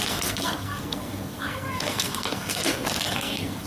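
Paper till receipts rustling and crinkling as they are handled, in short scratchy spells near the start and again from about two seconds in.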